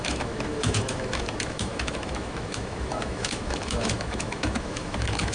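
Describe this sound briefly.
Continuous two-handed typing on a full-size computer keyboard: a dense, unbroken run of key clicks and keystrokes.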